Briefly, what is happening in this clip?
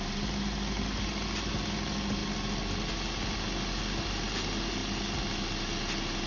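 Electric drill driving a Müller reciprocating-saw adapter, its blade sawing through a wooden board.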